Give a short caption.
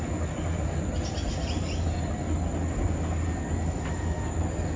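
Evening outdoor ambience: insects trilling steadily at a high pitch over a low, steady rumble.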